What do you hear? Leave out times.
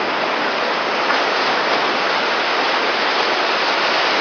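Surf on a sandy beach.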